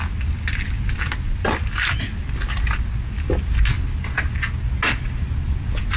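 Scattered light clicks and crinkly rustles of small items being handled, about five sharper ones spread through, over a low steady rumble.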